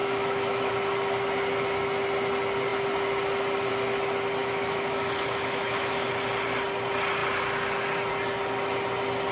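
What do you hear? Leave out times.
Bridgeport vertical milling machine running steadily with a constant hum.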